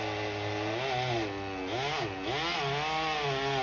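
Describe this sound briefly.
Chainsaw cutting cedar elm wood, its engine speed rising and falling again and again as it bites in and eases off.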